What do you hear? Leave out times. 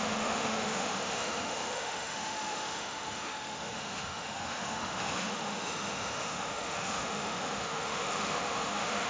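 Fendt 936 Vario and Fendt 714 Vario tractors, chained in tandem and pulling a deep plough, with their diesel engines running steadily under heavy load and a high whine over the engine note.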